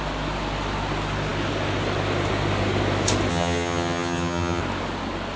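Vintage General Electric F12W14 box fan running steadily on high, a rush of air over a low motor hum, its motor freshly torn down and oiled. A single sharp click sounds about three seconds in.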